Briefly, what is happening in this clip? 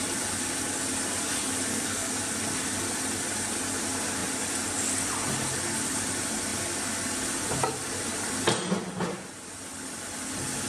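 JAESPA 516268 horizontal band saw running with a steady mechanical whirr and hiss.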